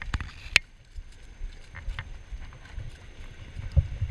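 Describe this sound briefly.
Gusty wind rumbling on a body-worn camera's microphone, with scattered clicks and knocks of handling.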